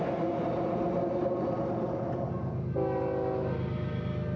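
BNSF diesel locomotive horn: a held chord fading away over the first couple of seconds as the train moves off, then a short, sharp horn blast about three seconds in, over the low rumble of diesel locomotive engines.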